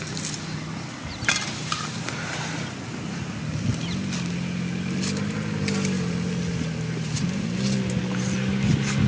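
An engine running steadily in the background. Its hum wavers a little in pitch and grows louder from about three and a half seconds in, with a few faint clicks over it.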